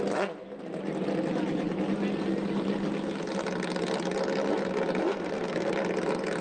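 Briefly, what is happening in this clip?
Pro Nitrous drag motorcycle engine idling steadily while staged at the starting line, holding one even pitch with no revving until just before launch.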